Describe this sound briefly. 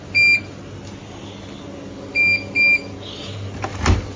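Bosch Series 4 washing machine control panel beeping.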